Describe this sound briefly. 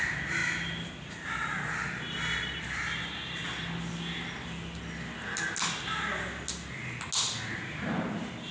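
Crows cawing repeatedly, call after call.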